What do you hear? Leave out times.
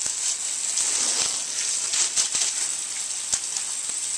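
A hard jet of water from a hose sprays against wooden fence boards and the dirt below them. It makes a continuous hissing spatter that swells and dips as the jet sweeps across different surfaces.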